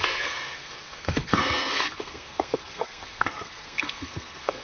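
Scattered computer mouse clicks, with two short breathy rushes of noise in the first two seconds.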